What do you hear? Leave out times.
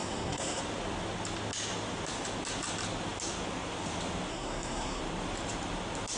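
Scattered sharp clicks and taps of a small screwdriver working the screws hidden under the rubber feet of a laptop's base panel, over a steady background hum.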